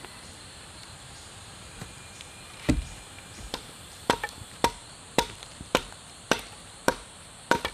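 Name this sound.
chopping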